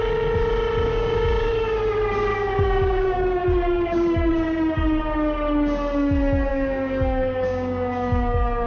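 Fire station's motor-driven alarm siren, which calls the volunteer firefighters out, sounding a steady wail and then, about one and a half seconds in, starting to wind down, its pitch falling slowly and steadily.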